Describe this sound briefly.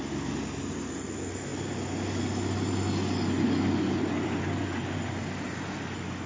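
Diesel trucks loaded with sugarcane passing, their engines running with a steady low hum.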